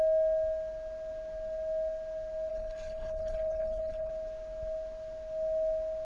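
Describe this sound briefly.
Tibetan bell sounding a long, steady ringing tone on a single pitch that slowly swells and fades.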